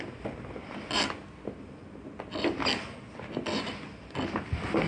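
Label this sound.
puppy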